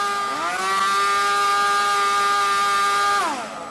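SH Engines PT21XB1 .21 nitro engine running at high revs on a break-in test stand, turning a propeller, with its exhaust led into a bucket. The pitch dips briefly about half a second in and comes back up. Near the end the revs drop sharply as it is throttled down.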